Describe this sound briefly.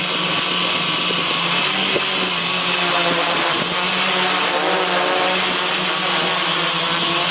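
Hexacopter's six electric motors and propellers whining steadily, heard from the camera carried on board, with several tones wavering up and down as the motors keep adjusting their speed in flight.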